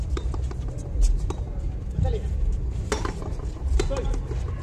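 Small bouncy rubber handball being smacked by bare hands and rebounding off the concrete wall and floor during a rally: a string of sharp smacks at an uneven pace, the loudest about three seconds in and again about four seconds in.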